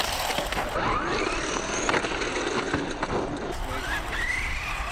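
JLB Cheetah RC truck's brushless electric motor whining, rising and falling in pitch as it is throttled on and off, over tyre noise on wet asphalt, with a sharp knock as the truck lands from a jump about two seconds in.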